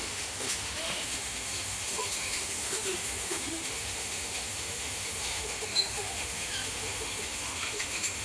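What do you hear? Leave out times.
Belt-driven metal-spinning lathes running, with a hand-held spinning tool pressed and rubbing against aluminium pot blanks as they turn.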